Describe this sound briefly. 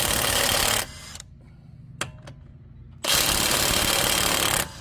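Milwaukee cordless impact wrench driving lug nuts on a truck wheel: short bursts and metal clatter while the hubcap comes off.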